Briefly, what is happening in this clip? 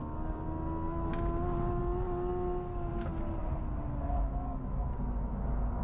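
Hyundai Ioniq 5 N electric car driven hard, heard from inside the cabin: a steady droning tone over heavy road and wind noise. The pitch rises slightly.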